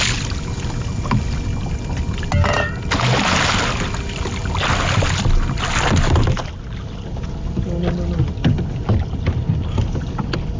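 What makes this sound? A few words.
fish splashing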